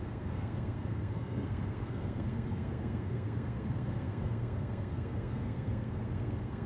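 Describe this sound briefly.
Steady low rumble of a car driving at speed, with engine and tyre noise heard from inside the cabin.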